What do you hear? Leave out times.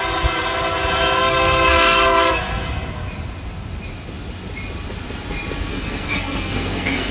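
Union Pacific EMD SD70M locomotive's multi-chime air horn sounding three blasts.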